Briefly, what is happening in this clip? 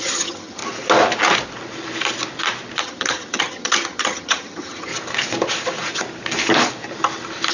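Paper planner pages being pressed back onto the black plastic binding discs of a disc-bound planner: a run of small clicks and snaps.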